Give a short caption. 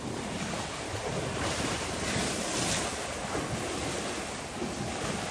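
Wind rushing over the microphone, swelling and easing.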